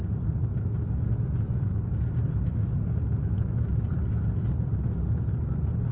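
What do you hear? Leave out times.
Airbus A330-300 cabin noise on final approach with the flaps extended: a loud, steady, deep rumble of engines and airflow, with a faint steady whine above it.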